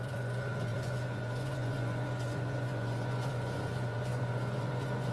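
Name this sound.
lap wheel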